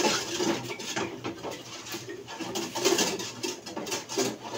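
Long-handled spoon stirring a pan of milk and sugar as it cooks into manjar, scraping and knocking faintly against the sides and bottom of the aluminium pan. A soft, low sound repeats in the background.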